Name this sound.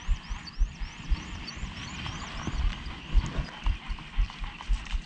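thumps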